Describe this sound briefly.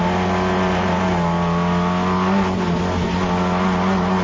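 In-car sound of a Holden Gemini race car's four-cylinder engine at racing speed.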